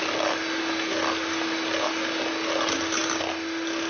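Electric hand mixer running at a steady speed, its beaters whisking eggs and sugar in an enamel pot: an even motor hum, with a few faint ticks about three seconds in.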